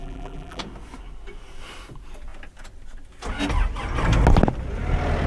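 Kubota compact track loader's diesel engine starting from cold. It cranks and catches about three and a half seconds in, with a loud clatter as it fires, then settles into a steady low idle.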